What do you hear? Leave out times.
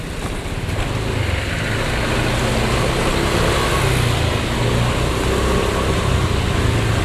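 Motorcycle engine running under way.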